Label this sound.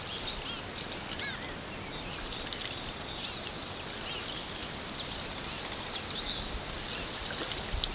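insect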